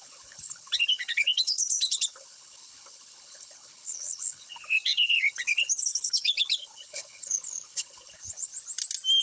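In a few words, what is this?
flycatcher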